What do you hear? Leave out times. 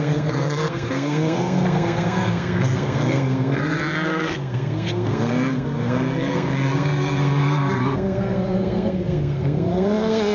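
Off-road race buggy and UTV engines revving hard, the pitch climbing and dropping again and again as the drivers work the throttle over the dirt course.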